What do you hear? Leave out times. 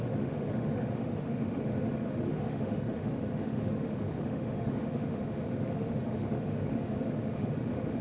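Nova Bus LFS articulated city bus heard from inside the passenger cabin: the engine runs steadily under road and cabin noise.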